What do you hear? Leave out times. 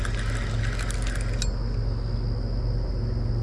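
Spinning reel cranked in three short spells.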